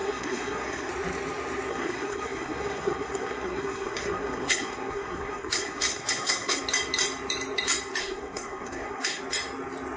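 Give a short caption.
Beaten eggs sizzling as they are poured over spinach in a hot skillet, over a steady hum.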